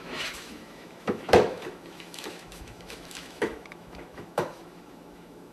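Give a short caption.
Kitchen handling sounds: a few sharp knocks and clacks as things are put down and handled on the counter.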